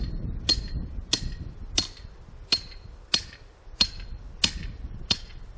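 Metal fence stake being driven into the ground by hand: about nine sharp metal-on-metal blows at a steady pace of roughly one every two-thirds of a second, each ringing briefly, with wind rumbling on the microphone.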